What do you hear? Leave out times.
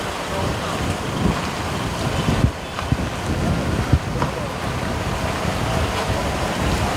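A car driving slowly over a broken, potholed asphalt road: low rumble of the car with wind buffeting the microphone.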